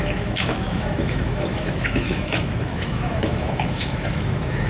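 Eating sounds: rice and vegetable curry being mixed by hand on a steel plate, with small wet squishes and a few sharp clicks, over a low steady background hum.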